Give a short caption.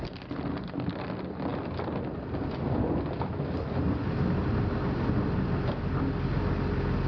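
Heavy-transport vehicle's diesel engine running steadily, under irregular rumbling and scraping as heavy plastic ground protection mats are dragged and laid on the road surface.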